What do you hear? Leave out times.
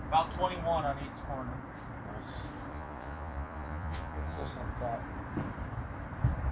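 A steady, high-pitched insect trill that runs on without a break.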